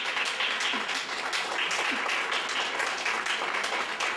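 Audience applauding: many people clapping at once in a dense, steady stream of hand claps.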